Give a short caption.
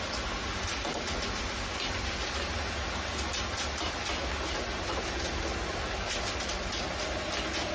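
Knife cutting pieces off a hand-held head of cabbage, with irregular crisp snaps as pieces come away and drop into the pot, over a steady low hum.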